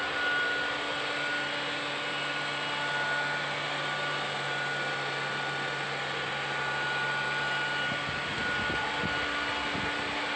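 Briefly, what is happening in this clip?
Electrolux Trilobite robot vacuum cleaner running over rough concrete: a steady motor hum and whine with a fixed high tone, from a robot that truly vacuums with suction rather than only sweeping.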